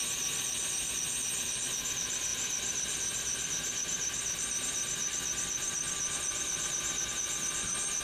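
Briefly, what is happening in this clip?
Helicopter running, heard from inside the cabin.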